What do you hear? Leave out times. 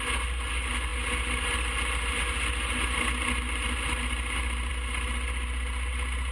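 2007 Harley-Davidson Fat Boy's air-cooled Twin Cam 96 V-twin running steadily at cruising speed, heard from a camera on the moving bike with wind and road noise over it.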